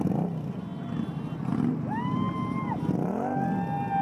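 A motorcycle engine rumbles past. About two seconds in comes a long high hoot, then a louder, longer one with several pitches overlapping, each sliding up at its start and down at its end.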